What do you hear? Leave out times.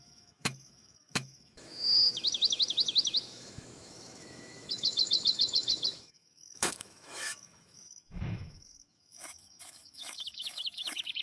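Small birds chirping in short, fast high trills over a steady high insect buzz. Scattered sharp clicks and a couple of low knocks come from a metal knife scraping and tapping in a small clay pot of gravel and cement.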